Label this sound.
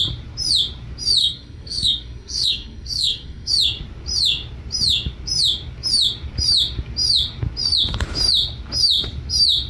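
chick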